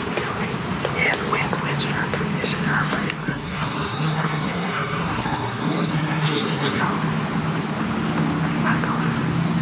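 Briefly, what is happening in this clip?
Steady, high-pitched chorus of insects.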